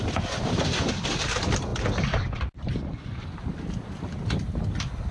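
Heavy wind buffeting the microphone on a boat at sea. The sound cuts out for an instant about halfway through.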